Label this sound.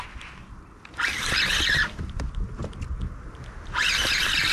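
fishing reel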